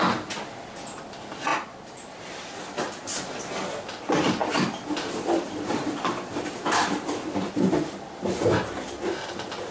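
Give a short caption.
Steel screw extractor bits clicking and knocking against a plastic storage case as they are handled and pushed into their slots. The clicks are irregular.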